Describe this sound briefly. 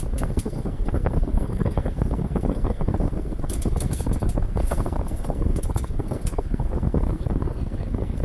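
Wind buffeting the microphone over the running noise of a vehicle moving along a rough dirt track, with occasional light clicks and rattles.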